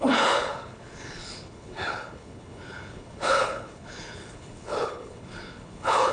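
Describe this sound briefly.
A woman breathing hard while exercising.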